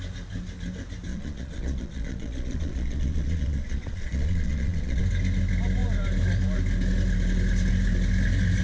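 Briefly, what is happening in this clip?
1979 Chrysler Cordoba's 360 V8 revving hard while doing burnouts, rear tyres spinning and squealing on the pavement.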